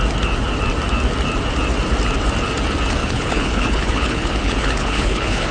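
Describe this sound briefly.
Steady heavy rain, an even hiss, with a steady high whine at two pitches running through it.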